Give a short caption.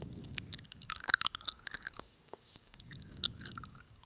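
Close-up wet mouth sounds, ASMR "ear eating" right at a microphone held to the lips: a rapid, irregular run of sharp clicks, smacks and sucks.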